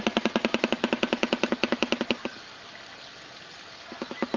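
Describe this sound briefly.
Shoebill clattering its bill.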